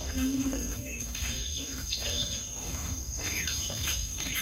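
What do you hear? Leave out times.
Birds chirping.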